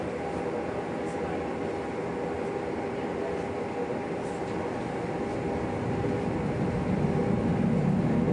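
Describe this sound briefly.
Helsinki tram running along its rails.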